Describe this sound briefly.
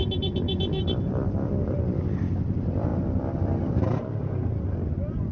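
Many motorcycle engines idle and rev in a crowd of bikes.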